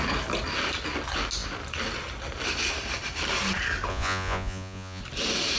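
Several people chewing crunchy puffed corn snacks (Cheetos Sweetos, cinnamon-sugar puffs), giving faint, irregular crunches and mouth sounds. A short breathy rush comes near the end.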